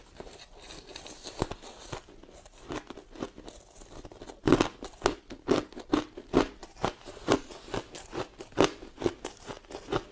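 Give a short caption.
Close-miked chewing of big mouthfuls of crushed ice.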